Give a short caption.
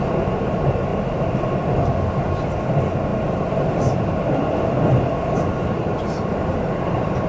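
Keihan electric train running at speed, heard from inside a passenger car: a steady rumble of wheels on rail with a few sharp clicks.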